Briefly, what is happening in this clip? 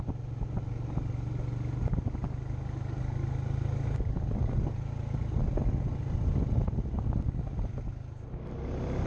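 Four-wheeler (ATV) engine running while riding a dirt trail.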